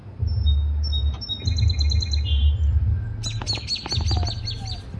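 Small birds chirping: a few thin, high whistled notes, then a quick run of rapid chirps about three and a half seconds in, over a low rumbling noise.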